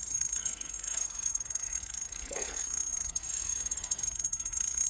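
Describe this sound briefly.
Wind buffeting the microphone at the water's edge.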